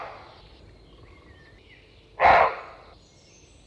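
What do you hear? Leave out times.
A dog barking.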